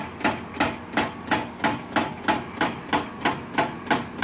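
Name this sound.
hydraulic breaker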